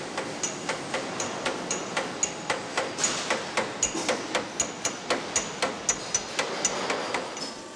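Hand hammer blows on metal, a quick uneven series of about three ringing strikes a second, growing louder toward the middle. They stop about seven and a half seconds in, leaving a steady machine hum.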